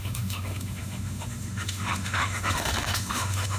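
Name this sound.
dog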